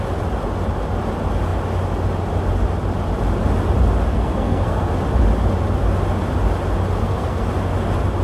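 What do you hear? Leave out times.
Steady low rumble of a vehicle driving at highway speed, heard from inside the cabin: engine and tyre noise on a wet, snow-covered road.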